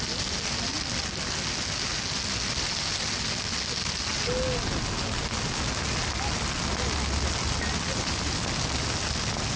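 Large bonfire of piled brush and sticks burning with a steady hiss and crackle, with scattered sharp pops through the second half.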